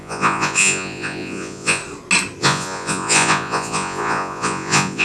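Metal spoon stirring frothy coffee in a ceramic mug, clinking irregularly against the mug's sides.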